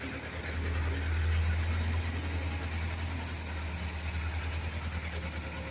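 Wheel loader's diesel engine running as the machine manoeuvres with its bucket raised, a steady low rumble that swells from about a half to two and a half seconds in.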